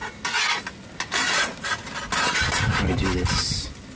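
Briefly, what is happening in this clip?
Clinks and clatter of utensils and dishes during hands-on food preparation, with scattered sharp clicks and a few short noisy scrapes or rustles.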